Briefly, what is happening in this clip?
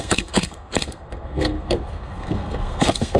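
Airsoft guns firing.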